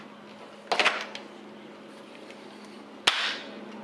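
Wooden buttstock being pushed onto a Winchester 1895 rifle's steel receiver, wood and metal knocking together: a short clatter of clicks about a second in, then a single sharp knock near the end.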